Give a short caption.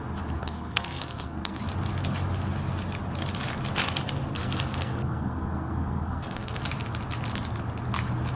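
Paper wrapper around a sandwich crinkling and rustling as hands grip and handle it, in several spells of crisp crackles.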